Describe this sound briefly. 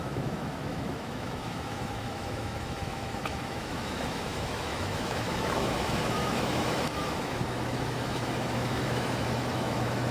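Car driving slowly at low speed: a steady low engine hum with tyre and road noise.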